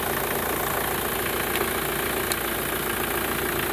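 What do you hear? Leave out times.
Audi A4 B5 1.9 TDI (AFN) four-cylinder turbodiesel engine idling steadily in the open engine bay.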